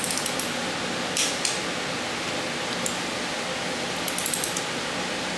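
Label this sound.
torque wrench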